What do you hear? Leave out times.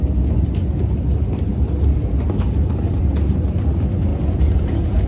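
Steady low rumble of an airport terminal's arrival hall, with a few faint clicks from footsteps and luggage on the tiled floor.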